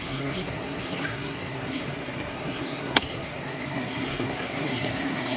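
Steady low hum over a haze of background noise, with birds chirping now and then and one sharp click about two and a half seconds in.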